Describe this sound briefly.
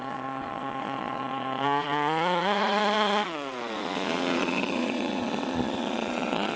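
Two-stroke petrol engine of a large-scale RC buggy running at steady revs.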